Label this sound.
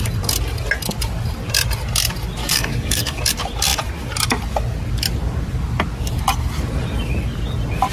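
ratchet wrench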